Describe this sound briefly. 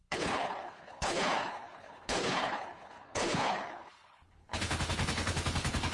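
Gunfire.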